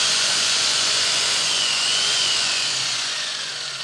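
DeWalt corded jigsaw running free with no workpiece, its motor and reciprocating blade going steadily with a faint wavering whine, a little quieter near the end. It runs without cutting out on fresh carbon brushes, fitted because the worn ones no longer touched the armature.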